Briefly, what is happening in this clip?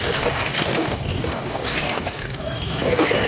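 Shallow brown floodwater sloshing and swishing in irregular strokes as someone wades through it on foot.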